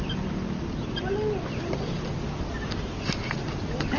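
Low outdoor rumble beside a pond, with a faint bird call about a second in and a few light clicks from the baitcasting reel being handled near the end.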